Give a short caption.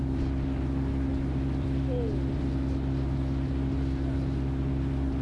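Motorboat engine running steadily under way.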